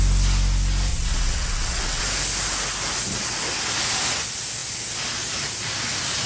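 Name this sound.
spray gun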